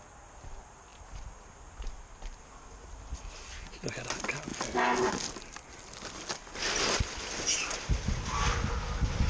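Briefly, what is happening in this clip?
Rubbish being rummaged through in a skip.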